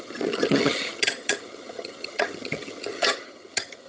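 A screwdriver working on the metal parts of a small accelerometer as its screws are undone: about half a dozen sharp, scattered clicks and light knocks of metal on metal.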